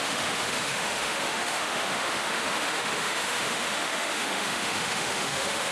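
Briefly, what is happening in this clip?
Small ocean waves breaking on a sandy beach and washing up the shore, a continuous rush of surf that swells and eases a little without stopping.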